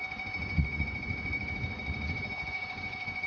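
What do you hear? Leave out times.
A vehicle driving slowly, with a low engine and road rumble under a steady high-pitched tone.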